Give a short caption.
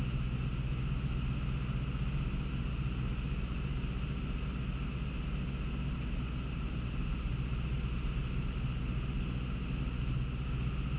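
Single-engine light airplane's piston engine and propeller droning steadily in flight, heard inside the cockpit.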